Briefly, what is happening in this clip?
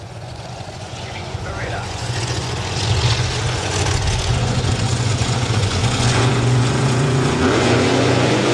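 Drag-racing doorslammer cars' engines revving hard, their pitch rising and falling.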